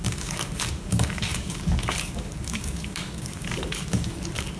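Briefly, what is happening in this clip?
Thick slime being kneaded and stretched by hand as shaving cream is worked into it: faint sticky clicks and crackles.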